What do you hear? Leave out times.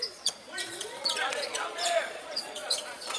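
A basketball bouncing repeatedly on a hardwood gym floor during live play, mixed with indistinct voices and shouts in the gym.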